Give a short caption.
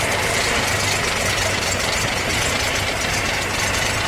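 A 1936 Rolls-Royce engine idling steadily.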